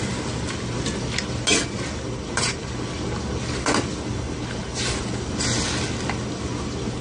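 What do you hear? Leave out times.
A metal spatula stirring and lifting miki noodles in a stainless steel wok of simmering sauce, scraping and clinking against the pan at irregular moments, three clinks louder than the rest.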